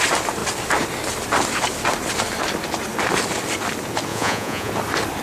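Footsteps: irregular soft steps over a steady background hiss.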